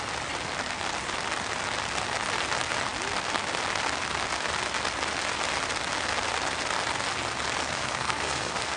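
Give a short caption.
Heavy rain falling steadily, an even, dense patter with no breaks.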